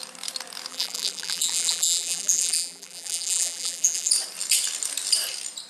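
Irregular light metal clicks and clinks as a hand-cranked drill with a long thin bit is handled and its chuck worked by hand, with one louder knock near the end.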